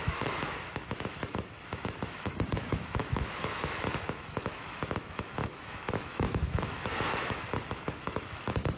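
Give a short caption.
Fireworks display: aerial shells bursting with dense, rapid crackling and pops.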